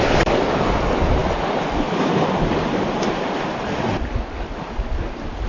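Sea washing and foaming against rocks at the water's edge, with wind rumbling on the microphone; the hiss of the wash thins about three and a half seconds in.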